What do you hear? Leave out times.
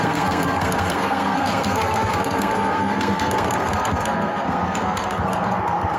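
OO gauge model of a CrossCountry Class 221 Voyager diesel unit running past: a steady diesel engine drone from its sound decoder under a rapid clicking of wheels over the model track. It is loudest as the train passes close and fades as it moves off.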